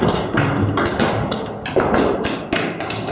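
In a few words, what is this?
footsteps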